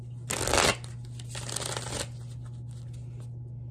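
A deck of tarot cards being shuffled by hand in two bursts: a short, loud one about half a second in, and a softer, longer one about a second later.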